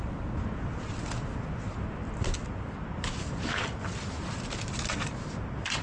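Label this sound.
knocks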